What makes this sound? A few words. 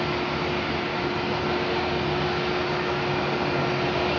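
jet engine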